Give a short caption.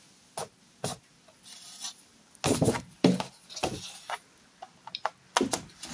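Scattered rubbing, rustling and light taps of a stiff paper card being handled and turned over on a wooden table, with a needle and thread pulled through its punched holes.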